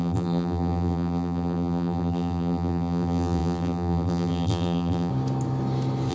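A steady low background hum, with a faint click near the end as the plastic weaving wire is handled.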